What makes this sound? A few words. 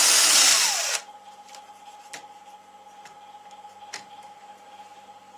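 drill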